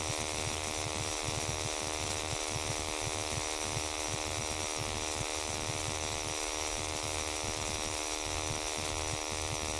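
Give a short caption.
Steady electrical mains hum with a buzz of many even overtones and a light hiss, picked up by the sewer inspection camera's recording system.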